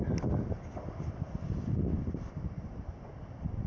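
Wind buffeting the microphone: an uneven low rumble in gusts, strongest in the first second, easing off, then swelling again briefly about two seconds in.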